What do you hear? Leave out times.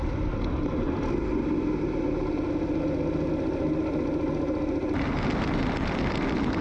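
Motorcycle engine running at road speed.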